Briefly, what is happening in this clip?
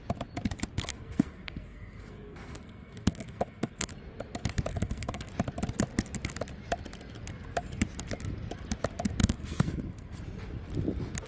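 Typing on a computer keyboard: irregular runs of key clicks with short pauses between bursts.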